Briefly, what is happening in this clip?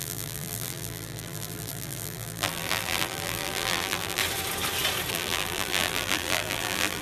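Tractor-mounted Kadıoğlu branch shredder at work, its rotor breaking up pruned branches with a dense crackle of splintering wood over the steady drone of tractor and machine.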